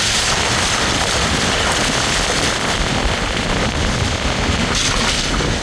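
Steady rush of wind buffeting the microphone, mixed with the flow of a flood-swollen river.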